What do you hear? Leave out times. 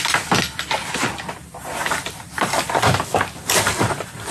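Irregular knocks, clunks and clatter of power tools and their cords being handled and set down against a plastic canoe hull.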